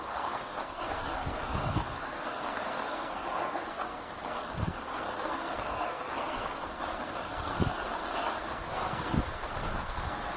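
Borde self-pressurised petrol stove burning steadily under a mess tin, a constant noisy hiss. A few brief low bumps of wind on the microphone come through it.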